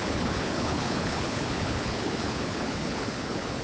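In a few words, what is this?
wind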